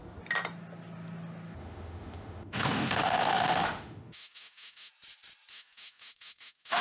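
Cordless impact wrench hammering in the bolts of a ZF 16S truck gearbox's top cover: one long burst, then a run of quick short blips, then another burst near the end. Two light clicks come before it.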